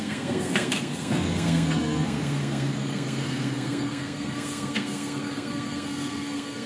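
Ikarus-Ganz 280.94 trolleybus standing with its electrical auxiliary equipment running: a steady machine hum with a few light clicks about one second and four and a half seconds in. A lower tone in the hum drops out about three and a half seconds in.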